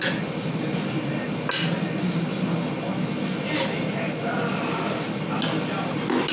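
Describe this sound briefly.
A baby's metal spoon clinking against the bowl and the plastic high-chair tray: about six short, irregular knocks.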